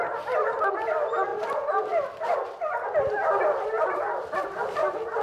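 A pack of bear hounds baying treed, many dogs barking over one another without a break: the sign that the hounds have a black bear up a tree.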